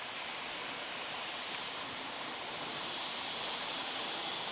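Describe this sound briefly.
Automated truck-wash water jets spraying over a semi truck's windshield and cab, heard from inside the cab as a steady rushing hiss.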